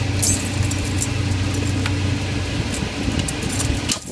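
Metal clinks and rattles from the operating handle of a 100 amp disconnect switch being worked, with a sharp clack a little after three and a half seconds in as the switch is thrown, over a steady low hum.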